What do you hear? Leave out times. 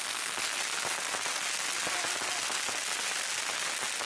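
Long hanging strings of red Chinese firecrackers exploding together in a dense, unbroken rattle of rapid small bangs.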